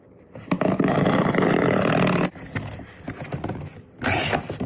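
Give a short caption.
Unboxing handling sounds.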